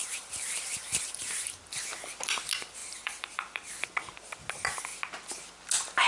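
Close-up ASMR hand sounds: fingers rubbing, scratching and tapping right at the microphone, with a quick run of sharp clicks in the middle and a breathy rustle near the end.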